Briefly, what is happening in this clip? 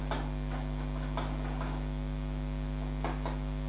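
A steady electrical hum, with a wooden spatula scraping and knocking against a kadhai as thick masala is stirred.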